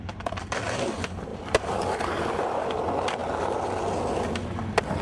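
Skateboard wheels rolling over street asphalt in a steady roll, with sharp clacks of the board about one and a half seconds in and again about five seconds in.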